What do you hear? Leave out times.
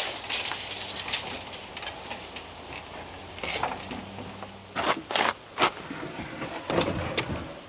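Irregular knocks, taps and clatter with rustling as objects are handled and set down, and footsteps on wooden deck boards.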